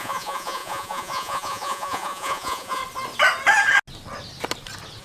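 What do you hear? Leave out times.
Domestic chickens.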